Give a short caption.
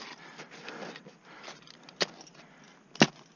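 Ice-climbing tools biting into waterfall ice, with sharp strikes of the picks and crampons several times and ice chips scraping and spraying between them.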